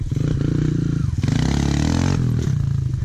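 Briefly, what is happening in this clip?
Kawasaki dirt bike engine revving up and down as the rider lifts the front wheel in slow wheelies, the throttle opened and backed off again and again.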